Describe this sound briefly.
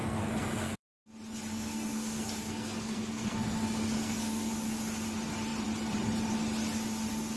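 Kolbus KM 600 perfect binder running in production: a steady mechanical hum and clatter with a regular repeating beat as the machine cycles.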